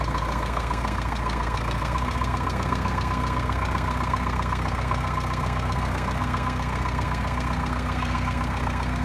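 Backhoe loader's engine idling steadily, an even low hum with a steady high tone above it, while the front loader bucket is lowered.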